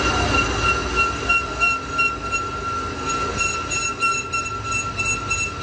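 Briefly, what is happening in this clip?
Metal lathe facing a truck clutch flywheel: the cutting tool squeals steadily against the spinning face over the machine's running noise.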